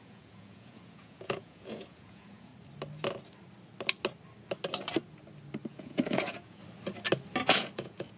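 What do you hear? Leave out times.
Hand saw cutting through 2-inch PVC pipe in several runs of quick back-and-forth strokes with pauses between.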